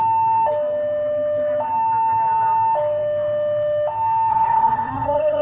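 Railway level-crossing warning alarm sounding, alternating evenly between a high tone and a lower tone, each held a little over a second. It is the signal that a train is approaching and the crossing barriers are coming down.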